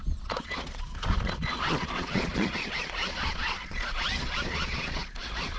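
Axial RYFT RC rock bouncer on Pro-Line Black Mamba 2.6 tires churning through loose sand, throwing sand and grit onto the camera in a dense hiss of many fine ticks.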